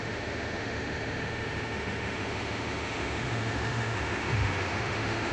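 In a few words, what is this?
truck engine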